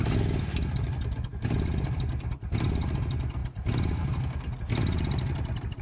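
IZh Planeta 4's single-cylinder two-stroke engine running after a start, unevenly, dropping out briefly about once a second.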